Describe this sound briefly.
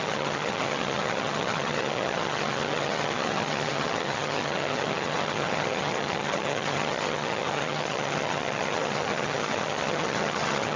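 River rapids and falls rushing: a steady, unbroken noise of fast whitewater.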